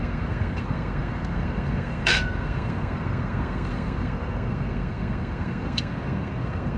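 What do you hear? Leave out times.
A cat eating from a metal dish against a steady low rumble of background noise, with a few faint clicks.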